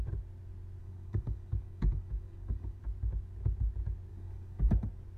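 Computer keyboard being typed on: irregular single keystroke clicks as a spreadsheet formula is entered, over a steady low electrical hum.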